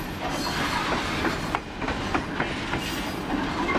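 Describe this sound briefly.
Loaded grain hopper wagons of a freight train rolling past close by, wheels clacking steadily over the rail joints with some high wheel squeal.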